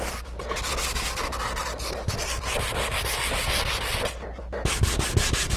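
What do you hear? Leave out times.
Sandpaper rubbed by hand over the varnished wooden kayak seat, scuffing up its smooth finish in quick back-and-forth strokes that stop briefly a few times.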